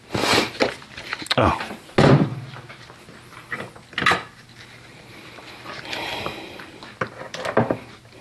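Hand tools being put down and picked up on a workbench: a few separate knocks and clicks, the loudest about two seconds in.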